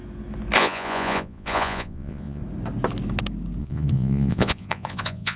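DeWalt cordless impact driver loosening the headlight-assembly bolts: two short hammering bursts, then a brief lower run about three and a half seconds in, followed by a scatter of clicks and rattles as the socket and bolt are handled.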